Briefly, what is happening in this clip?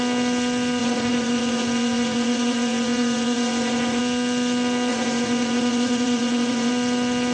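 Motor and propeller of a radio-controlled paramotor model running at a constant throttle in flight, a steady pitched drone with many overtones.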